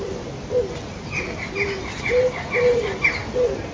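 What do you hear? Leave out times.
Birds calling outdoors.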